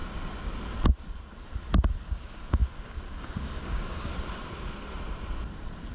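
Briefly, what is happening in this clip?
Whitewater rapids rushing around a kayak, swelling and easing, with irregular low thumps and knocks from wind and handling on the action camera's microphone.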